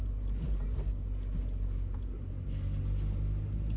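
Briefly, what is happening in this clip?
Tofaş Doğan SLX's four-cylinder engine heard from inside the cabin while driving, its pitch climbing and dropping back several times as the car accelerates and shifts gears.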